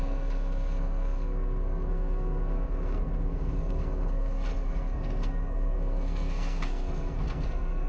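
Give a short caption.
Diesel engine of a land-clearing machine running steadily under work, with scattered clicks and cracks over the engine's steady drone.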